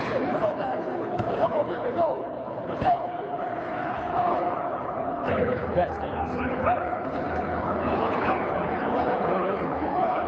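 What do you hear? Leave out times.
Practice noise echoing in a large indoor hall: many indistinct voices with scattered thuds of players hitting tackling dummies.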